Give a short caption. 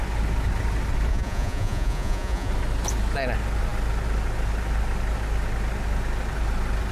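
Vinamotor light truck's Hyundai engine idling steadily, with a low, even rumble heard from inside the cab.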